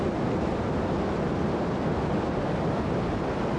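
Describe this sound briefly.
Whitewater river rapids rushing steadily, a dense unbroken sound of breaking water.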